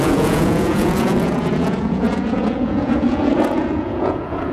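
F-15 fighter's twin F100 turbofan engines in afterburner: a loud, continuous jet roar. The high hiss falls away after about two seconds as the jet climbs away.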